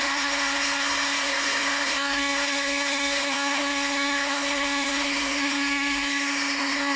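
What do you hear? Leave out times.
HobbyCNC router's spindle running as its bit carves a relief into wood: a steady whine laid over rough cutting noise.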